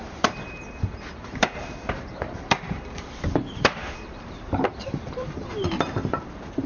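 Long thin wooden rolling pin knocking and clacking on a tiled tabletop as a thin sheet of dough is wrapped around it, rolled and unrolled. The knocks are sharp and irregular, roughly one or two a second.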